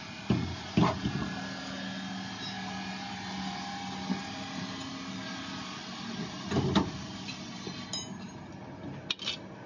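Heavy thuds and knocks as a truck wheel, tyre and steel rim, is rolled into place and lifted onto the axle hub, with a couple of sharper metal clinks near the end, over a steady background hum.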